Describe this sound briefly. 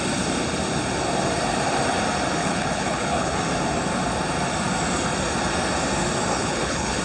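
Steam locomotive 3801 venting steam, a loud, steady hissing roar of steam escaping from low down beside its wheels.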